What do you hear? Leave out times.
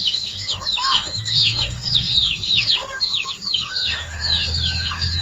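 Birds chirping.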